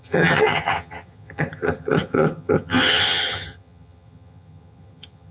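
A man's voice: a short vocal burst, then a quick run of about six laughing breaths, then one long breathy sigh.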